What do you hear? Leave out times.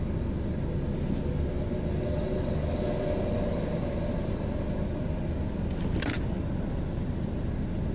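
Steady low rumble of background noise.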